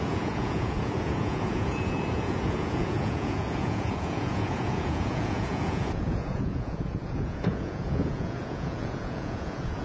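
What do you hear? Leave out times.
Flash-flood torrent of muddy water rushing down a wadi, a steady loud rushing noise.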